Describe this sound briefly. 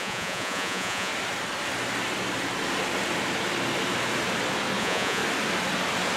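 H0-scale model train running along the track, its two SBB Re 6/6 model locomotives pulling a long train of lorry-carrying wagons.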